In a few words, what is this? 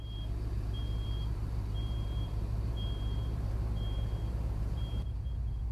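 car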